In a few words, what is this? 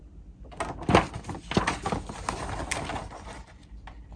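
paper pages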